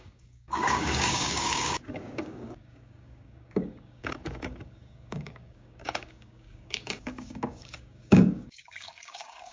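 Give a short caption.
A string of quick household sounds.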